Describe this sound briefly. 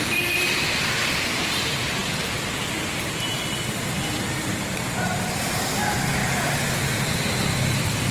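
Road traffic on a flooded street: car, autorickshaw and motorbike engines running as they drive through standing water, mixed with indistinct voices.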